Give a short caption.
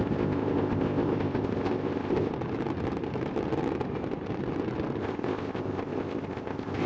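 Fireworks display going off without a break.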